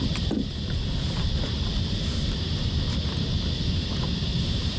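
Steady wind and water rumble on a kayak-mounted camera's microphone, with a few small clicks and knocks of hands handling a crab and landing net; the loudest is a brief knock about half a second in.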